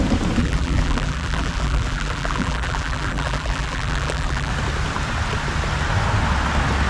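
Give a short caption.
Rain falling steadily during a thunderstorm, with low thunder rumbling underneath.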